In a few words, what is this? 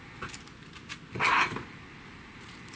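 basting brush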